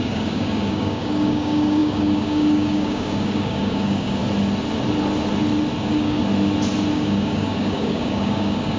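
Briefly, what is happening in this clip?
A traction elevator car running steadily through its shaft: an even mechanical hum carrying a few level droning tones that do not rise or fall.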